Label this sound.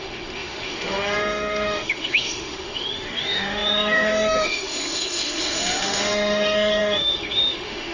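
cow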